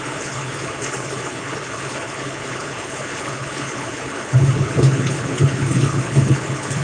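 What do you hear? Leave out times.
Steady rain, an even hiss with scattered light ticks.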